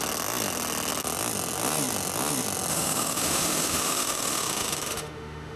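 Toyan FS-S100 single-cylinder four-stroke glow (nitro) model engine running fast, its speed swinging up and down several times as the throttle is worked, then holding steady. It is a freshly built engine still to be run in. The engine sound drops away abruptly about five seconds in, leaving a quieter steady hum.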